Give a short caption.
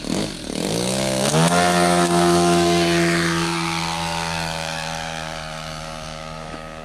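Radio-controlled model airplane engine in flight.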